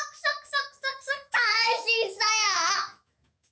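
A young girl's voice singing: a run of short quick syllables, then two long drawn-out notes that waver in pitch, stopping shortly before the end.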